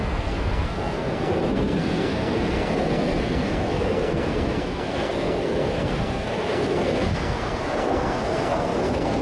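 Ocean surf breaking and washing up the beach, with wind buffeting the microphone in gusts.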